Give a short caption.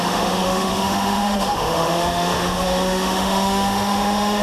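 VW Fun Cup race car's engine heard from inside the cockpit.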